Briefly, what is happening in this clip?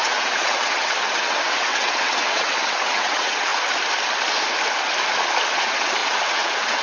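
Shallow stream running over stones in small rapids.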